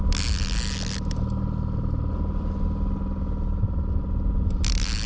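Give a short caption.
A fishing boat's outboard motor runs steadily at trolling speed with a low rumble. Four short bursts of hiss rise over it.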